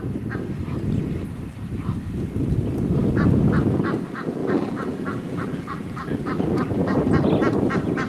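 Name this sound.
goose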